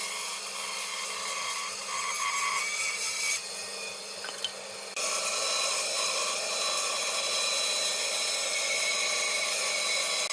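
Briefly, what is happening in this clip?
Band saw running and cutting through a wooden board along a curve: a steady motor hum with the blade rasping through the wood.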